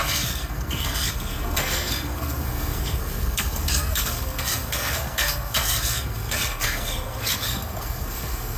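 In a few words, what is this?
griddle cooking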